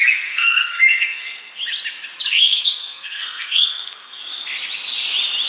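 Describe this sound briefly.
Songbirds singing and chirping, a dense run of short, varied whistled phrases and chirps from several birds.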